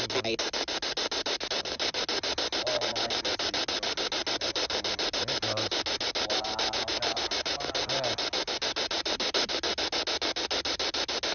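Spirit box (ghost box) radio sweeping through stations: continuous loud static chopped into rapid short pulses, with brief voice-like fragments coming through, the kind of snippet investigators mark as a possible EVP.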